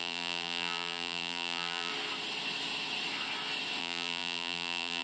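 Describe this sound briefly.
Large sawmill band saw running steadily while a log is fed through its blade, ripping it lengthwise. A steady, even machine noise with a constant whine.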